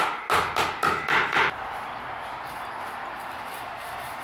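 A white-headed mallet striking a hardwood dovetailed board six times in quick succession, roughly four blows a second, with a sharp knock on each blow; then the blows stop.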